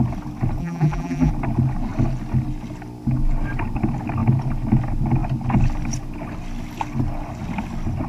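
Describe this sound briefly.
Continuous water and wind noise aboard a kayak at sea: waves slapping against the hull, with a low wind rumble on the microphone.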